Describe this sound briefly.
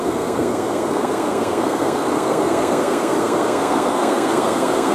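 River in flood rushing over rocks and a weir in a steady wash of water noise.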